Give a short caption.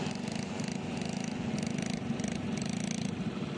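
ATV (quad bike) engine running with a steady, even drone.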